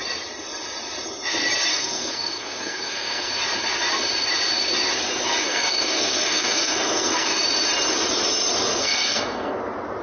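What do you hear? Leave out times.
ScotRail Class 43 HST passing along the platform: wheels squealing and rail noise from the coaches going by.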